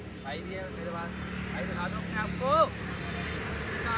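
Indistinct voices and short pitched calls, one louder call rising and falling nearly three seconds in, over a steady low rumble of traffic or an idling engine.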